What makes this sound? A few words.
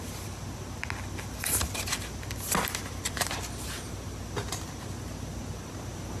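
trading cards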